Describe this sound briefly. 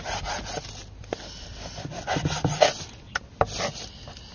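Chinese cleaver cutting raw beef on a wooden cutting board: rasping, sawing strokes through the meat in several short spells, with scattered knocks of the blade on the board. The cleaver is a bit blunt.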